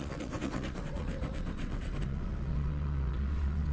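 A pencil scratching across canvas in quick, even hatching strokes, about ten a second, which stop about two seconds in. Under it runs a low steady rumble that grows louder in the second half.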